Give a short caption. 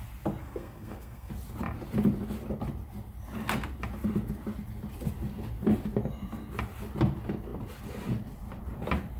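Hard plastic cowl panel being handled and pressed into place under the windshield, with scattered knocks, clicks and scraping of plastic.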